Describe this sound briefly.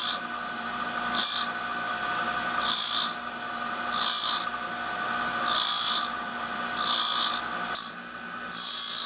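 Abrasive wheel on a Rockwell grinder sharpening the teeth of a hole saw one at a time.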